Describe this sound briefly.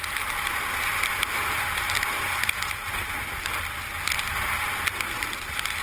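Skis sliding over fresh snow in a steady hiss, with wind rumbling on the helmet camera's microphone throughout the run down.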